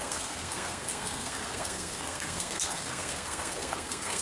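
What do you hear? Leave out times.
Steady rain falling, a continuous hiss dotted with the sharp ticks of individual drops.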